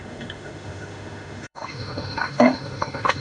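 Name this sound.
pot lid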